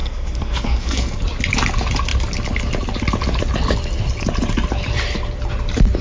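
Soft, irregular wet clicks and smacks of a dog mouthing and licking a hand, with rustling of bedding and one sharp bump about five and a half seconds in.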